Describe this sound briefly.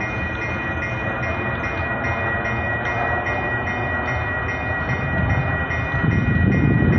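Railway level crossing warning bells ringing steadily while a diesel train approaches, its rumble growing under the bells.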